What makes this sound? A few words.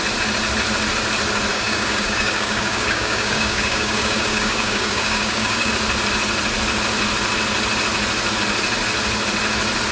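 machinery hum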